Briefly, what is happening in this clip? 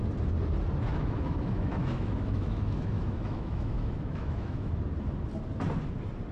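City street ambience: a steady low rumble, with a few sharp knocks or clicks scattered through.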